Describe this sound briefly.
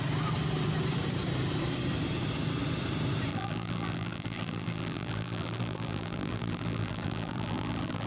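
A steady low engine rumble in the background that fades gradually, with faint people talking.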